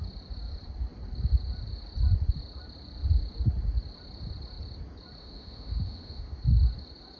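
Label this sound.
animal chorus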